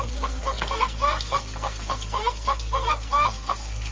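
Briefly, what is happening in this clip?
Water running from a pipe and splashing over vegetables and into a metal basin as they are rinsed.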